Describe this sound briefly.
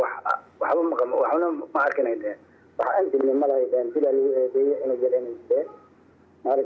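Speech only: one voice talking in Somali, in short phrases with brief pauses. It sounds thin and narrow, like a telephone or radio line.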